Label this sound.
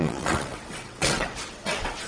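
kitchen items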